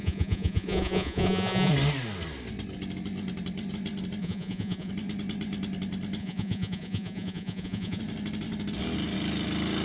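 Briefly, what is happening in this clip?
Stihl MS 661 two-stroke chainsaw idling.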